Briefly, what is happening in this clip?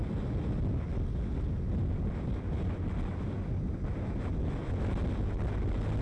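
Heavy wind buffeting on the microphone over the steady engine and road rumble of a vehicle travelling at highway speed.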